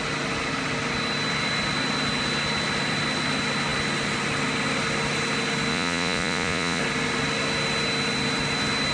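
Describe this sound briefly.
HDPE raffia tape stretching plant running: a steady machine hum and hiss with constant high whining tones.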